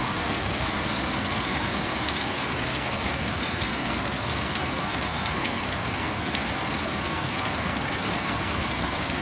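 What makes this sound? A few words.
rain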